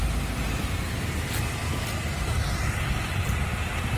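Steady low rumble of an idling vehicle engine, with light wind noise on the microphone.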